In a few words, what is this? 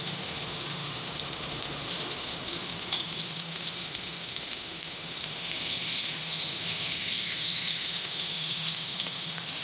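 frying fish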